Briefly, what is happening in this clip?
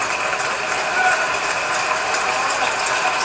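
Crowd chatter with many camera shutters clicking rapidly and continuously.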